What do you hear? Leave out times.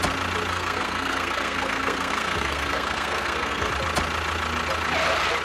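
A motor running steadily with a dense mechanical rattle, starting and stopping abruptly.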